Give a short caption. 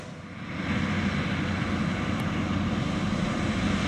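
John Deere 9520RX quad-track tractor's engine running steadily under load while pulling a fertilizer spreader, a continuous mechanical drone.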